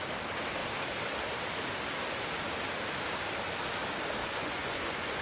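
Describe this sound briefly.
Creek water pouring over boulders in a small waterfall, a steady rushing splash.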